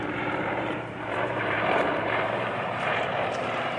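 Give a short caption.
Propeller engines of a Canadair amphibious water-bomber running steadily as it flies over and comes in low over the water to scoop a load.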